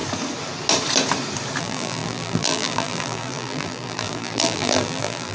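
Wooden spatula stirring chopped bottle gourd and potato in an aluminium pressure cooker, knocking against the pot about five times at uneven intervals, with a soft rustle of the vegetables in between.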